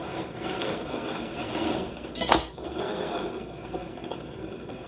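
Cricut Explore 3 cutting machine at work, its motors whirring quietly as the carriage and rollers move the mat and the blade cuts through thick vinyl. There is one sharper click about two and a half seconds in.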